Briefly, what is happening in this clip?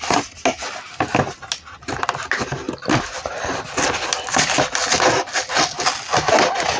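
Plastic blister pack of a Hot Wheels card being worked open by hand: irregular crinkling, crackling and tearing of the plastic bubble and cardboard backing.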